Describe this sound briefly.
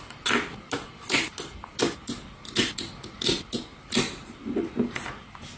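Small neodymium magnetic balls clicking as they snap together, many sharp irregular clicks, sometimes several in quick succession, with a few short rustling sounds between them.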